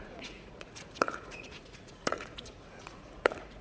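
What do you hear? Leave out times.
Pickleball rally.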